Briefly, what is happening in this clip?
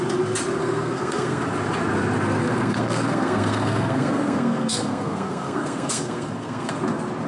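A route bus's diesel engine pulling away from a stop.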